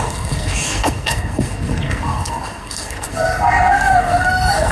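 A rooster crowing faintly, one long call starting past the middle and ending near the end, with a few faint clicks earlier on.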